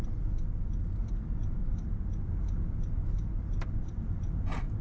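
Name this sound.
car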